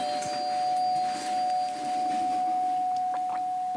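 Doorbell ringing: two tones, a higher one held steady for several seconds and a lower one that comes in just after it and fades out about two seconds in.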